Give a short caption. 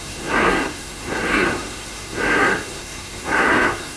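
A person doing yogic stepwise breathing.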